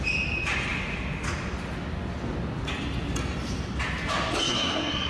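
Court shoes squeaking on a wooden badminton court floor: a short squeak just after the start and a louder one near the end, among a few light knocks from footsteps.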